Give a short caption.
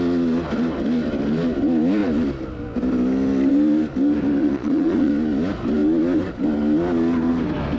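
Yamaha YZ250X two-stroke single-cylinder dirt bike engine under way on the throttle, its note rising and falling again and again as it revs up and eases off, with a few brief dips in level.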